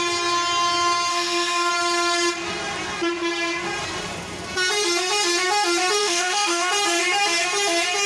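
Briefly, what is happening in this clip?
Bus air horns sounding continuously, a rapid run of changing horn notes repeated over and over like a tune, with the pattern changing several times.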